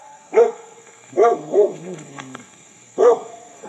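A dog barking repeatedly: about five short barks at uneven intervals, the third trailing off in a low, falling drawn-out tone.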